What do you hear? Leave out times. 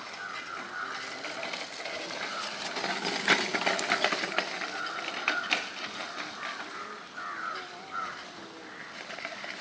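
Child's bicycle with training wheels rolling over sandy, gritty ground.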